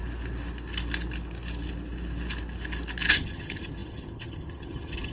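Plastic candy-bar wrapper crinkling as it is torn open: a run of faint crackles, with the loudest rip about three seconds in.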